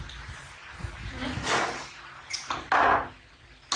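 A plastic feeding bottle knocking against and falling over onto a wooden tabletop: a few light clicks, then one sudden loud clatter about three seconds in, with another sharp knock at the end.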